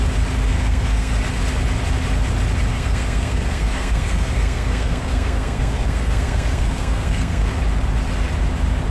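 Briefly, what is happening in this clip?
Tugboat's diesel engine running steadily: a low, even drone with a constant hum in it.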